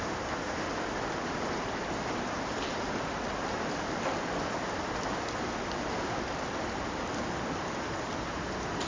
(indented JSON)
{
  "title": "Via Bossi, Pavia, Italy - Heavy rain",
  "date": "2012-10-27 21:05:00",
  "description": "Exit from the house: heavy rain in the courtyard. sounds of water on the stones, gutter, shelter. Then enter in the house again.",
  "latitude": "45.18",
  "longitude": "9.16",
  "altitude": "75",
  "timezone": "Europe/Rome"
}